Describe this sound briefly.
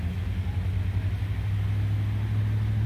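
A vehicle engine idling close by.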